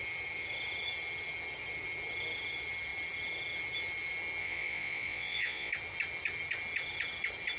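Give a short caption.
Evening chorus of crickets and other insects.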